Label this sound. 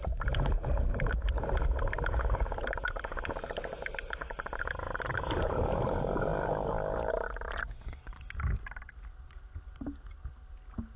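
underwater noise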